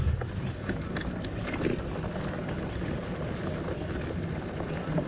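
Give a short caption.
Fatbike riding over a dirt forest trail: steady rolling noise of its fat tyres on the dirt.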